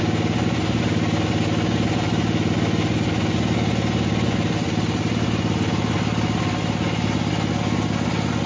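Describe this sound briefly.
Band sawmill running steadily, its blade cutting a long slab from a large log, with an even machine drone.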